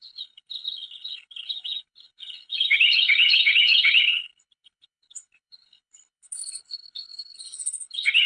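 Belted kingfisher giving its dry rattle call twice, each rattle lasting about a second and a half, the first about three seconds in and the second near the end. Fainter chirps and thin high notes from other small birds come between them.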